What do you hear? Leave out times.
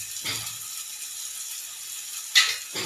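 Egg bhurji frying in oil in a steel saucepan, a steady sizzle, with a metal spoon scraping and clinking against the pan as it is stirred.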